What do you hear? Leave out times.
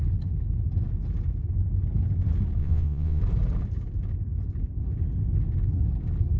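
A car driving on a dirt road, heard from inside the cabin: a steady low rumble of engine and tyres on gravel, with scattered small clicks and rattles.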